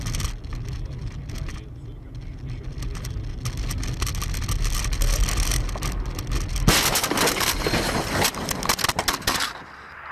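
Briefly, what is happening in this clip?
Dashcam recording from inside a car on a winter road: steady road and engine rumble.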